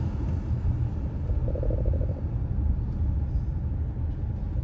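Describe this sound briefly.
Car driving on city roads: a steady low rumble of engine and tyre noise, with a few short swishes.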